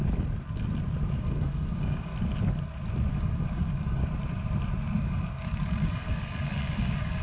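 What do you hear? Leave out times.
Wind rumbling over the microphone of a bicycle-mounted camera while riding along a paved path.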